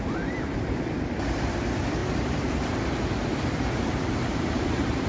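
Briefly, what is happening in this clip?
Floodwater pouring over a concrete dam spillway and churning over rocks below: a steady, loud rushing of turbulent water.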